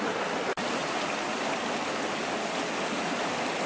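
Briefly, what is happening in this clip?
Shallow rocky stream running over stones, a steady rushing of water with three momentary breaks.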